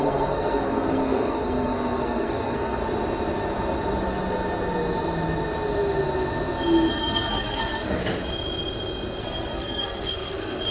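Running noise inside a Singapore MRT train car, with steady high tones and a motor whine that falls in pitch as the train slows, and a brief louder squeal about seven seconds in.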